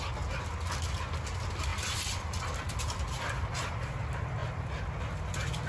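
Two young dogs wrestling in play and making play noises, with a steady low rumble underneath.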